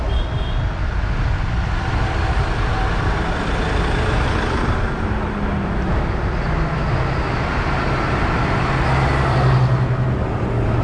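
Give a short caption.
Tractors and other vehicles driving past in a procession, a steady engine rumble throughout.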